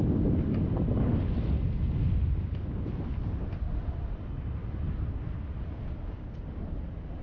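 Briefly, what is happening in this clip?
Wind buffeting the microphone of a pole-mounted camera on a parasail in flight.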